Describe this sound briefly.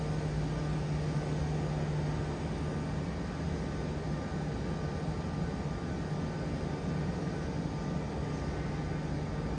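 Steady rumble of a jet airliner and its towing tug on the apron during pushback.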